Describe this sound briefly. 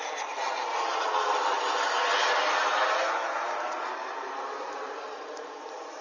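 Scissors snipping and rustling through folded paper.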